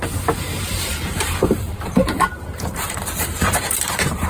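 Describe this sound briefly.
Sheets of watercolour paper being handled and swapped on a cloth-covered table: soft rustling with scattered light taps and clicks.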